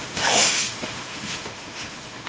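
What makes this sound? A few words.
dog claws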